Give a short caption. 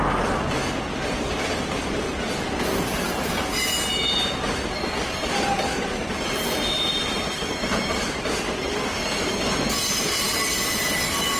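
Container freight train wagons rolling past, wheels clicking over rail joints and squealing, with several steady squeal tones.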